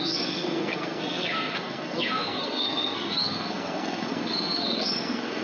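Birds chirping: short high two-note calls repeat every second or two, with a few quick downward-sliding calls about one and a half seconds in, over a steady low background murmur.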